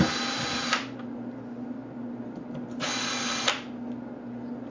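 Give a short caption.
Laptop LCD panel being taken apart: plastic backlight sheets and a thin metal frame click, tap and rattle as they are handled.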